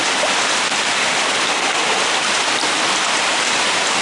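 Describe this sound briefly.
Steady, even rushing hiss of flowing stream water, with a few faint ticks scattered through it.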